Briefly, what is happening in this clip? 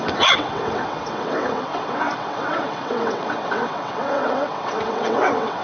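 Vizsla puppies at play.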